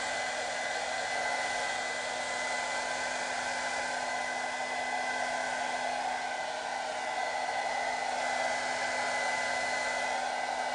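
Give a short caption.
Nicky Clarke hand-held hair dryer blowing on its cool-shot setting, a steady rush of air with a motor whine.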